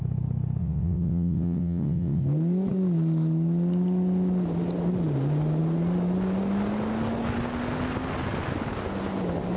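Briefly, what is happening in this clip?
Car engine heard from inside the cabin under hard driving through a cone course, its note rising and falling between roughly 3,700 and 5,500 rpm as the driver accelerates and lifts.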